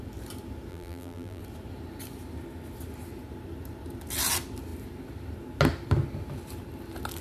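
A shrink-wrapped plastic Blu-ray case being handled, over a low steady hum. About four seconds in there is a short rustle of the plastic wrap, then two sharp knocks close together about a second later, the loudest sounds.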